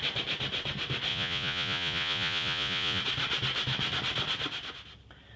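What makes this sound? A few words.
sandpaper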